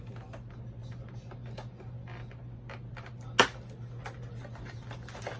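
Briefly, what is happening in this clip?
Cardboard doll box being handled and opened: irregular light clicks, taps and scrapes of card.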